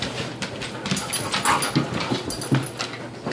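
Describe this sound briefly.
Two huskies play-fighting on a wooden floor: scuffling and clicking of claws and jaws.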